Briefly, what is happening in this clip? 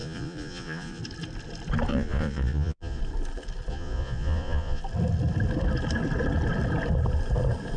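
Underwater sound picked up by a dive camera in its housing: muffled, rumbling water noise that swells and fades in surges, over a faint steady hum.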